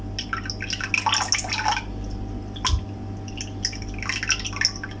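A ladle stirring thick dosa batter in a steel vessel: wet splashing and dripping as batter is lifted and poured back in, in two bouts, with a single sharp knock in between.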